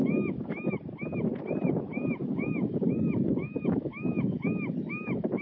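Strong wind on the microphone and surf, with a steady series of short high chirps over them, each rising then falling in pitch, about two a second, starting suddenly.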